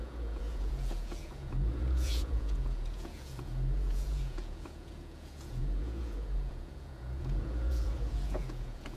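Car engine running at low revs as the car reverses slowly, heard from inside the cabin as a low rumble that swells and eases with the throttle. A brief hiss about two seconds in.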